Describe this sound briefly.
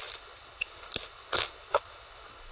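Small plastic Lego pieces clicking as they are handled and pressed together, in scattered sharp clicks.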